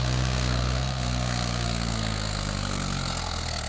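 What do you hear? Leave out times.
Mahindra 475 DI tractor's four-cylinder diesel engine running under load as the tractor works through loose, freshly dug soil in a trench.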